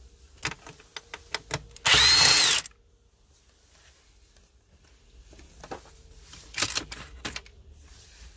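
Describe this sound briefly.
Power drill spinning a T25 Torx bit in short bursts to back out the screws holding an automatic gear shifter assembly.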